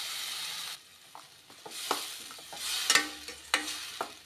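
Spinach paste sizzling in hot oil in a stainless steel pan, stopping suddenly about a second in. Then a spoon stirring and scraping the paste around the steel pan, with a few metallic clinks.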